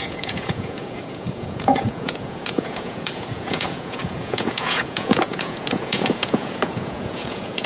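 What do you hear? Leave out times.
Dry sticks snapping and a small wood campfire crackling with sharp pops.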